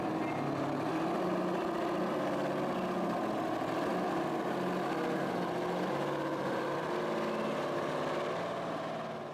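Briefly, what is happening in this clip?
Brockway semi-truck's diesel engine running hard.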